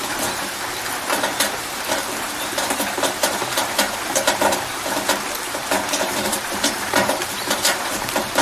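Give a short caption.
Rain running into a gutter.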